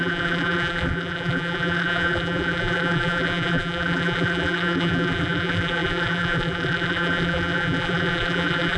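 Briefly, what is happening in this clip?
Car driving on wet pavement: steady tyre and road noise with wind rushing over a low, outside-mounted camera.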